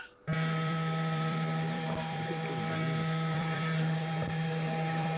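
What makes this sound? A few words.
CNC spindle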